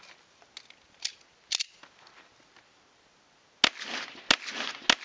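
A handgun fired three times in quick succession, about two-thirds of a second apart, each shot sharp and echoing, the first about three and a half seconds in. Before them, a few much fainter clicks.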